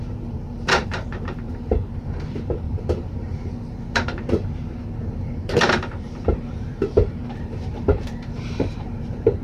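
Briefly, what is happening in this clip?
Rubber ball hitting an over-the-door mini basketball hoop and the closet door it hangs on: scattered, irregular knocks and bangs.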